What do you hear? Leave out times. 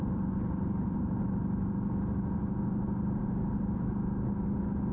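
Yamaha MT-07's 689 cc parallel-twin engine running steadily at cruising speed, heard from on board the motorcycle.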